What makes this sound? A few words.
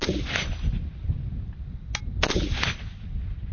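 rifle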